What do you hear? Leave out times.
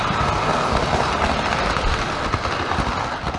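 Lionel O-gauge model train running on its track, heard up close from a camera riding aboard: a steady clattering rumble of wheels on the rails.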